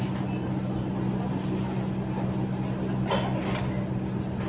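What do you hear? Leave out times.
A steady low mechanical hum with several fixed pitches runs throughout.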